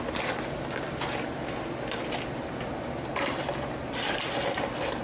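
Hands and a fork mixing shredded pork into fried potatoes in a disposable aluminium foil pan. The foil makes irregular crinkles and scrapes, a few per second.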